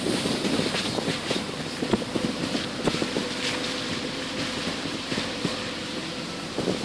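A vehicle travelling along a rough, muddy dirt road: a steady engine tone under wind noise on the microphone, with a few sharp knocks, the loudest about two and three seconds in.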